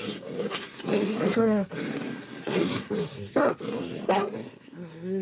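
German shepherd on a leash snarling and barking in a string of short, loud bursts, attacking a decoy in a padded bite suit: the aggressive attack response of a trained guard dog.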